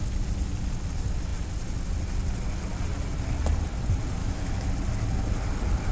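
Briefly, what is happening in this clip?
Steady low rumble with an even hiss.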